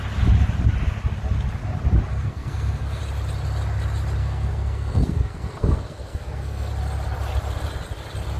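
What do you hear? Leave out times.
Strong wind buffeting the microphone, a low rumble rising in loud gusts several times.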